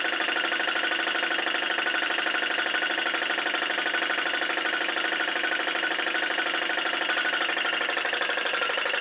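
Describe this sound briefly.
Small flame licker (vacuum) engine running fast and steady with a rapid, even beat, belt-driving a little generator.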